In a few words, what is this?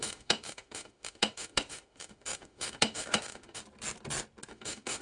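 ratchet wrench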